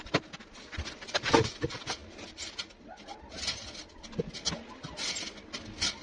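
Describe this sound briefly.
Wire bird cage rattling and clinking in irregular short clicks as it is lifted and hung on wall screws, with bird calls mixed in.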